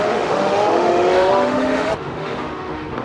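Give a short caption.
A pack of GT-class race cars running through a series of bends, many engines overlapping and rising and falling in pitch as they brake, shift and accelerate, with sharp cracks among them.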